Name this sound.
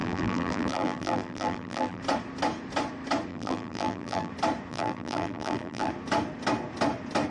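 hydraulic breaker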